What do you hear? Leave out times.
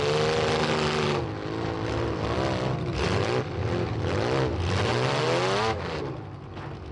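Several demolition derby cars' engines revving hard, their pitch rising and falling again and again as they accelerate and back off, with sharp bangs of cars crashing into each other scattered through.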